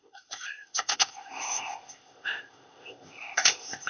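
Packaging being handled: a series of short paper rustles, scrapes and clicks as a tablet in a paper sleeve is slid out of its cardboard box.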